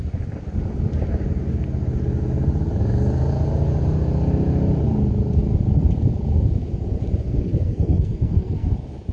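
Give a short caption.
Low, steady rumble with wind on the microphone.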